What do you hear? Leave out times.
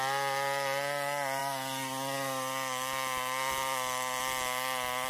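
Stihl 070 two-stroke chainsaw running steadily while cutting into a thick tree trunk.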